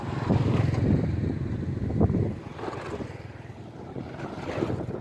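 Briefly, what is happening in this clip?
Gusty wind noise on the microphone.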